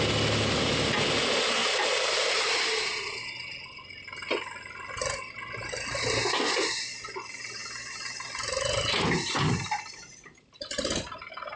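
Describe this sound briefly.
Mahindra tractor diesel engine running steadily as the trailer bed tips.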